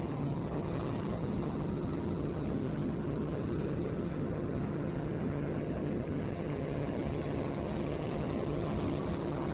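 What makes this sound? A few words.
ocean surf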